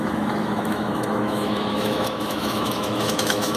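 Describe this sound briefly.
Motorboat engine droning steadily as it passes on the river.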